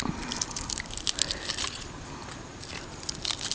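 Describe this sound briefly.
Charred, scaly skin of a whole grilled fish crackling and tearing as fingers pull the flesh apart, in clusters of quick crisp crackles.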